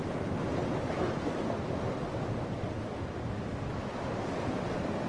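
Waves and surf churning in a rough inlet, with wind rushing over the microphone, as a steady, even noise.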